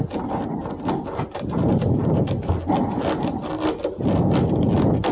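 PVC discharge pipe being screwed by hand into a water heater's temperature-and-pressure relief valve, its taped plastic threads rubbing and clicking irregularly as it turns.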